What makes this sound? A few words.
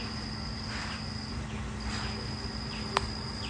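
insect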